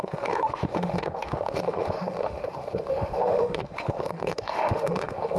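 Water churning and bubbling as a dog paddles in a hydrotherapy pool, heard through an underwater camera's microphone, with many small clicks and knocks throughout.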